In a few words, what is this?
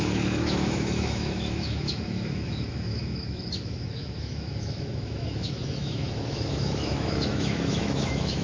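road traffic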